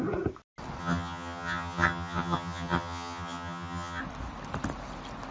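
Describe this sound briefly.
Pug gnawing a hard plastic corn-cob chew toy.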